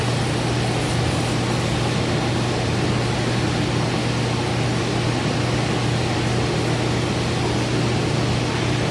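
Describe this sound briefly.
Aquarium equipment running: a steady low hum with an even hiss.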